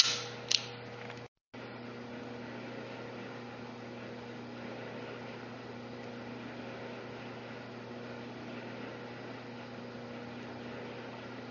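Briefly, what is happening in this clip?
Steady electrical room hum with a low buzzing tone.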